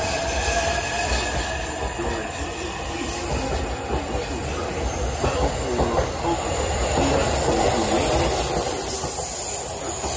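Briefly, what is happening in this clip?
JR E531-series electric commuter train running along the platform, with a steady rumble of wheels on rail and clacking over the rail joints.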